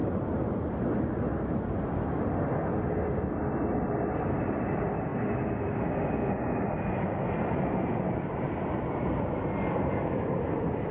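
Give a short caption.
Boeing 767's twin turbofan engines at takeoff power as the airliner rolls down the runway, lifts off and climbs away.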